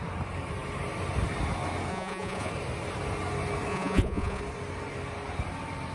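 John Deere 7R330 tractor's 9-litre six-cylinder diesel idling steadily, with a single sharp click a little over three and a half seconds in.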